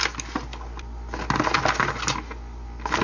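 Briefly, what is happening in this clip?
Plastic mailer packaging crinkling and rustling as hands open it and handle a cardboard product box, a dense run of small crackles.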